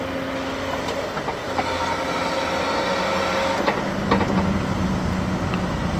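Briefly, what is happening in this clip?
Excavator-mounted Movax vibratory hammer vibrating a steel AZ14-770 sheet pile down into sand, a steady machine hum with two held tones.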